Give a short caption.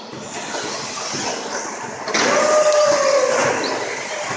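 Radio-controlled stadium trucks racing: the high whine of their motors and tyre noise.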